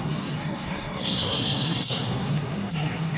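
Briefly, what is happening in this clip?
Small birds chirping: short high chirps scattered throughout.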